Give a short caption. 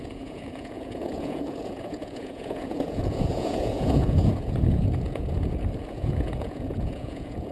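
Mountain bike ridden hard over rough dirt and loose rock: a continuous rumble of tyres on the trail with irregular knocks and rattles from the bike, close to an onboard camera.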